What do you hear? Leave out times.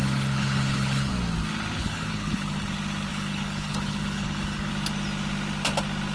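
Mini excavator's diesel engine running steadily.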